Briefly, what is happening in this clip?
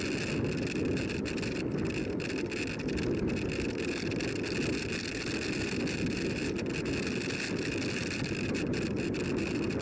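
Steady wind noise on the microphone of a bike-mounted camera while cycling along a road, with tyre and road noise underneath.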